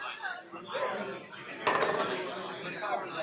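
Crowd chatter: several people talking at once in overlapping conversations, with a single sharp knock a little over one and a half seconds in.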